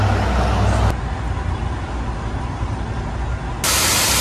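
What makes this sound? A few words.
traffic noise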